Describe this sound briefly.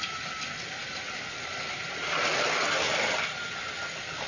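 Small electric motor of a battery-powered toy train running steadily with a faint high whine.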